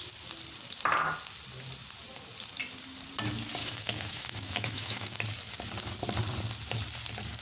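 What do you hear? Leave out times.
Chopped garlic sizzling in hot cooking oil in a metal pan, with a wooden spatula stirring and scraping against the pan in many short clicks.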